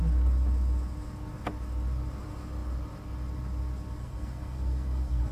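Steady low hum of microphone and room background noise, with one sharp click about two seconds in.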